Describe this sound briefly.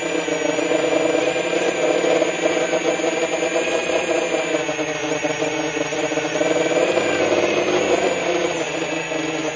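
FPV quadcopter's brushless motors and 10-inch propellers whining, heard from on board, the pitch rising and falling with the throttle.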